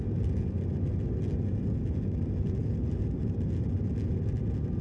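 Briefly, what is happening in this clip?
Aircraft engines and airflow: a steady low rumble.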